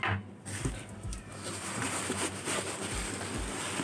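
Bubble wrap rustling and crinkling as hands pull it back and grip the amplifier board wrapped in it, after a short sharp sound a quarter second in.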